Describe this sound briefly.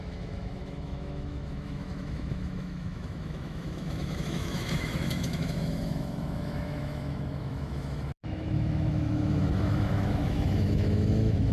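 Motorcycle engines accelerating out of a hairpin bend and passing close by, one machine after another with abrupt cuts between them.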